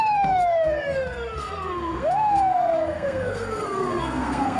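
Fire truck's mechanical siren winding down in a long falling wail, spun back up quickly just after two seconds in, then winding down again.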